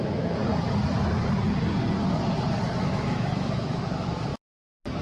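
Steady background rumble and hiss with no distinct events. It cuts out to silence for about half a second, roughly four and a half seconds in.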